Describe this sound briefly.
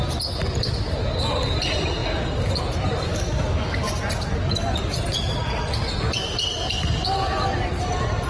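Basketball bouncing on a hardwood court with repeated knocks, over voices of players and spectators echoing in a large gym.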